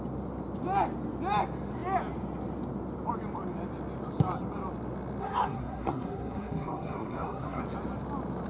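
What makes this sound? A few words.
shouting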